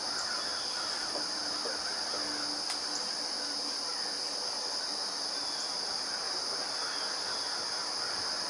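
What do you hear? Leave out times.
Dusk insect chorus of crickets: a steady, unbroken high-pitched drone.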